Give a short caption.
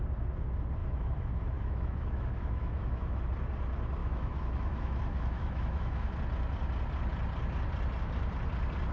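Semi-truck's heavy diesel engine idling steadily: a constant low drone with a faint steady whine above it.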